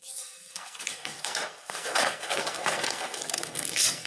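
Paper rustling as the pages of a spiral-bound notebook are handled and turned, with many small sharp ticks. It grows busier after about a second and is loudest near the end.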